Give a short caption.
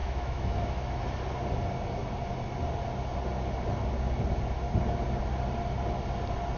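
Pesa 218Mc diesel train running at speed, heard from inside the carriage: a steady low rumble of the running gear and engine with a faint steady whine above it.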